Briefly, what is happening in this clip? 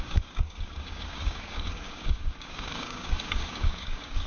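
Off-road go-kart's small engine running under throttle through its torque converter as the kart crosses rough, grassy ground, with wind buffeting the onboard microphone and a few sharp knocks from the kart jolting over bumps.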